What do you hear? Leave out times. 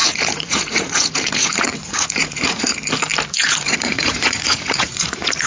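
Close-miked eating.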